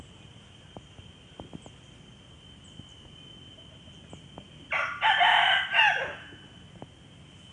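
Rooster crowing once, for about a second and a half, a little past the middle.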